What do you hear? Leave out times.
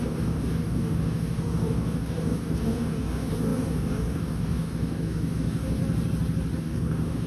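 Many honeybees buzzing together in a steady, low hum.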